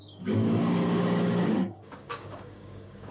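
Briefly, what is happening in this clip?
Overlock (serger) sewing machine stitching in several short bursts, with a steady low hum between the runs.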